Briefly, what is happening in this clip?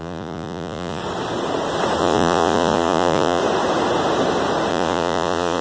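Small ocean waves breaking on a sandy beach and washing up the shore.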